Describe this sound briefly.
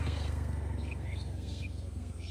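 An unseen motor vehicle's engine passing by.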